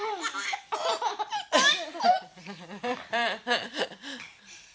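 A baby belly-laughing in a run of quick bursts, with an adult laughing along.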